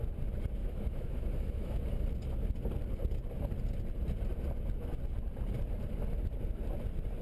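Land Rover driving over a rough, stony dirt track, heard from inside the cabin: a steady low rumble of engine and tyres with constant small knocks and rattles.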